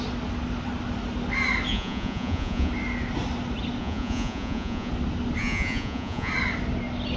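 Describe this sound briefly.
Crows cawing.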